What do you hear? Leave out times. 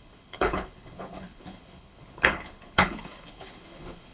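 A handful of sharp knocks and clicks with quiet gaps between: a radio-controlled model truck being set down on jack stands on a wooden table and handled.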